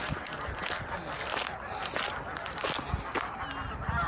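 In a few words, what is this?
geese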